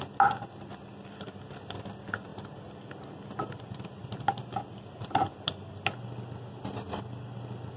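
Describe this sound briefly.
Whole spices (cumin seeds, cloves, bay leaves, cinnamon, black cardamom) crackling and popping in hot oil in a pan: the tadka, or tempering, stage of cooking. Scattered pops keep up throughout.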